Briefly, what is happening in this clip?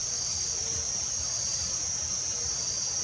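Insect chorus.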